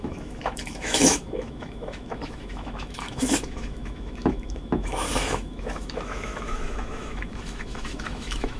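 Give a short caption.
Jajangmyeon (black-bean noodles) eaten close to the microphone.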